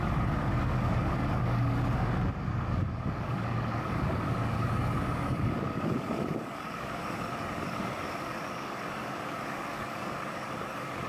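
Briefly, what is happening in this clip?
1999 Ford F-Series mechanics truck's engine running while its hydraulic system drives the National N80 crane boom, a steady whine over a deep engine drone.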